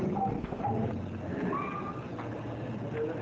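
Indistinct voices of a gathering, in short broken fragments, with a few light knocks.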